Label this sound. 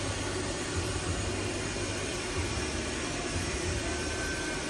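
factory machinery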